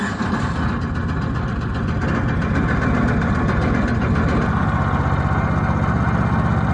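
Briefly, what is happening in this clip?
Small boat's outboard motor running steadily as the boat travels across open water.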